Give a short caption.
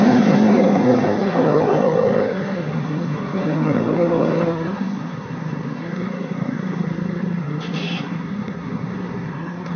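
Continuous traffic on a busy multi-lane city avenue, vehicles passing steadily.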